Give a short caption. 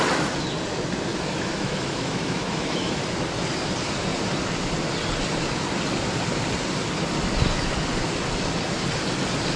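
Steady rush of a small rocky mountain stream running over stones.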